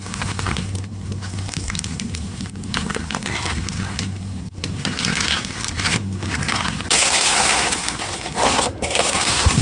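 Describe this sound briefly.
Slime being squeezed and pulled by hand, crinkling, crackling and tearing. It includes a pink slime with a hard cracked coating crunching as it breaks, and foam-bead slime crunching as fingers dig in.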